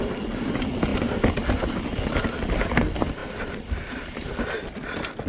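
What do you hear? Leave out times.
Mountain bike riding down a dirt trail, heard from a camera mounted on the bike: tyres rolling over the dirt with a steady rumble, and the bike rattling and knocking over bumps.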